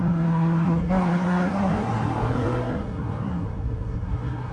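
Catalytic-converter-deleted 5.7 L Hemi V8 of a Jeep Grand Cherokee Summit under way, its exhaust droning loudly as heard from inside the cabin. There is a short break in the note about a second in, and it grows quieter after about three seconds.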